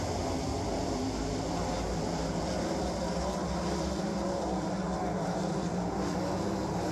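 A field of winged sprint cars racing on a dirt oval: many engines at high revs blending into one loud, steady drone.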